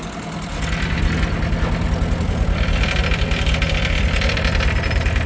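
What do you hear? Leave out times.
Farmall H tractor's four-cylinder engine starting.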